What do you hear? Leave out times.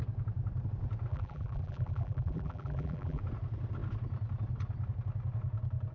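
Engine of a RZR side-by-side off-road vehicle running steadily, a low pulsing drone with scattered light clatter and knocks from the moving vehicle.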